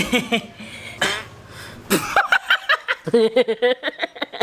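People's voices: short exclamations, then a rapid stuttering vocal pulsing, and a long steady held note beginning near the end.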